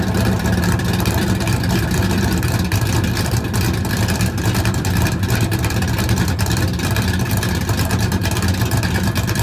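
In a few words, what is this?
car engine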